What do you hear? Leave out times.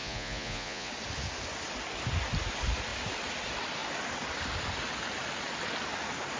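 Waterfall rushing, a steady even noise of falling water.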